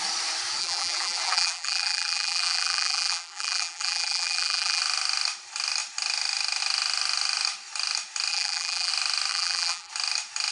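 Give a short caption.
Battery-operated Horikawa Mr Hustler tin robot's electric motor and gears whirring steadily as it walks.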